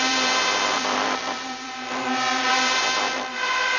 micro Elektrosluch 3+
Festival Bien urbain
Jérome Fino & Somaticae
Besançon, France